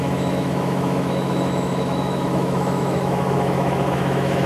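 Fishing boat's engine running steadily at idle, an even low hum, with a faint high-pitched tone coming and going.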